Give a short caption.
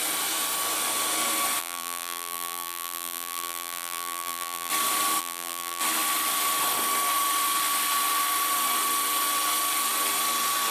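Electric 700-size Blue Thunder scale RC helicopter in flight: the electric motor and rotors whine steadily, with a constant high tone over a lower whir.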